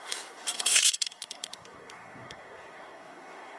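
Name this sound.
food packaging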